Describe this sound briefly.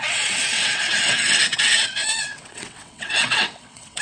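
Metal spoon pressed onto dry ice, screeching in a string of short, high-pitched squeals as the escaping carbon dioxide gas sets the metal vibrating.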